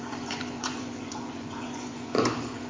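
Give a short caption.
A spoon tapping and scraping inside a plastic cup, knocking grated cheese out into a plate.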